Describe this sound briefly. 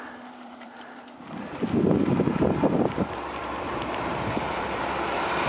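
Wind rushing over the microphone of a moving bicycle.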